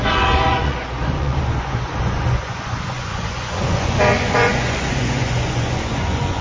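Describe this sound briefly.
Trucks running past with a steady low engine rumble while their horns toot.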